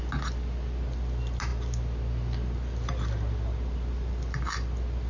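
A few light clicks of a fork against a plate as food is cut, three in all, the sharpest about one and a half seconds in, over a low steady hum.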